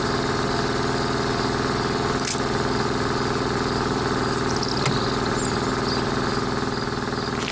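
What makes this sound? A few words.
electric motor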